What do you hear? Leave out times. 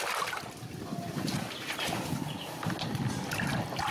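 Water splashing and sloshing in a plastic basin as hands rub and rinse raw chicken feet.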